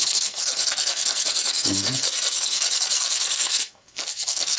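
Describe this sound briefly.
A coarse human nail file rasps quickly back and forth across a dog's claws, a fast, steady scraping.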